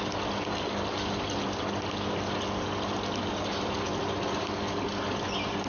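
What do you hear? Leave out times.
A stream of water pouring from a hose pipe into a pond, splashing steadily, with a steady low hum underneath.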